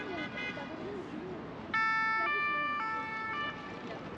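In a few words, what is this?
siren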